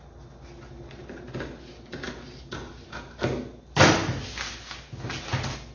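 Scissors cutting through stiff brown pattern paper to trim off the excess along the edge: a run of crisp snips with the paper crackling, the loudest cut about four seconds in.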